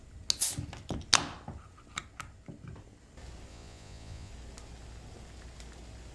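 A ring-pull aluminium drink can being opened: two sharp clicks about a second apart, each followed by a short hiss of escaping carbonation, then a few lighter clicks from the tab.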